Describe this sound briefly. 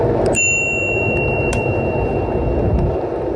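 A bicycle rolling along a path, giving a continuous rumble of tyre and wind noise.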